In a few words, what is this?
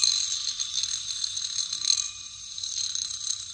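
tensioner pulley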